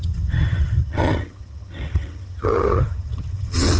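A hiker breathing hard from the climb, three heavy breaths about a second and a half apart, with low wind rumble on the microphone.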